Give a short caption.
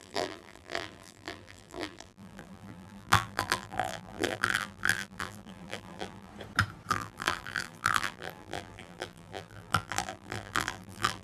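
Wet chalk coated in chalk paste being bitten and chewed: dense runs of crisp crackling crunches.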